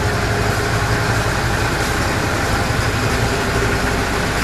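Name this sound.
diesel engine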